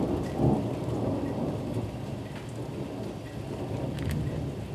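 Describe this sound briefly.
Thunder rolling over steady rain.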